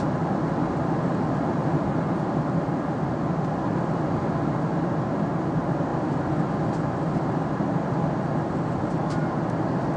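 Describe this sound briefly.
Steady rushing cabin noise of a Boeing 777 airliner in cruise, the mix of airflow and engine noise heard inside the cabin, with a few faint ticks.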